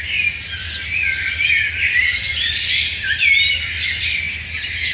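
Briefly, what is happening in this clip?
Dense chorus of songbirds chirping and trilling, many short rising and falling notes overlapping, over a faint low hum.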